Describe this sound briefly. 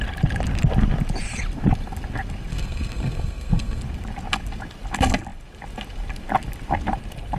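Underwater water noise as a spearfishing diver swims over a reef.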